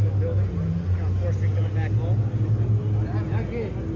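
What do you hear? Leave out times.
Steady low drone of an idling engine, under the indistinct chatter of several people talking.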